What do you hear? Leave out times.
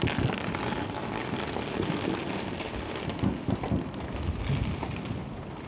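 Fireworks and firecrackers going off across the city.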